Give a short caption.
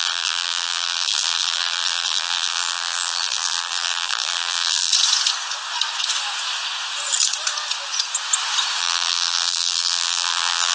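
Irregular sharp taps and clicks of a Eurasian nuthatch pecking at sunflower seeds on a feeder tray, over a steady hiss.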